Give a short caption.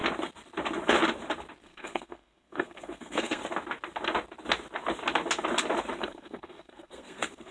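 Large gift bag rustling and crinkling in irregular bursts as a person climbs into it.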